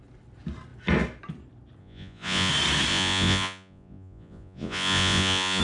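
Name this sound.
drill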